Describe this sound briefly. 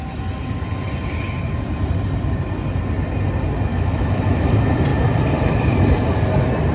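Passenger coaches rolling past at close range, a steady wheel-on-rail rumble that grows louder over the pass.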